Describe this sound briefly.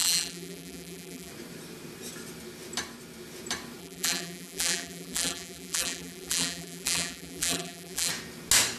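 Hand hammer striking a red-hot steel bar held in a vise, bending it over the vise jaw: a few single blows.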